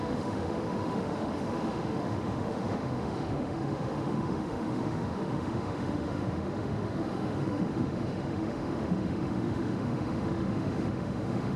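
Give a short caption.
Inside the passenger cabin of an old tram on the move: the car body rattles heavily as it runs over worn, neglected track.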